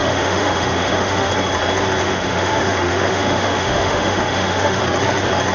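Electric stand mixer running steadily at low speed, its dough hook kneading pizza dough in a steel bowl.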